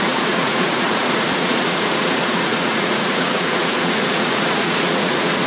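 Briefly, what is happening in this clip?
Steady, even hiss with no separate clicks or knocks.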